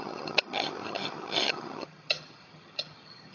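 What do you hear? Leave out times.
A knife slicing and chopping garlic on a stainless steel frying pan.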